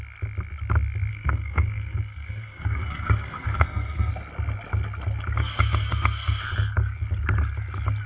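Underwater sound picked up through a dive camera's housing: an uneven low rumble of moving water with scattered clicks and a faint steady high tone. About five and a half seconds in, a hissing rush of a scuba diver's exhaled regulator bubbles lasts about a second.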